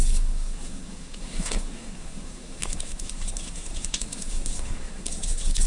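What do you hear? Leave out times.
A makeup applicator dabbing and rubbing close against the camera lens and microphone, in several bursts of fast, light tapping and scratching over a low handling rumble.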